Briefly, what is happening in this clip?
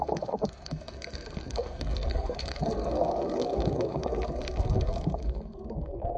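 Muffled underwater water noise, gurgling and rushing over a low rumble, as picked up by a camera held underwater, with stretches of higher hiss that come and go.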